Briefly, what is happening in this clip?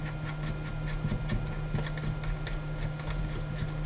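Small clicks and taps of hands handling and fitting a 12 V / USB outlet into a wooden ceiling panel. There is a run of faint ticks.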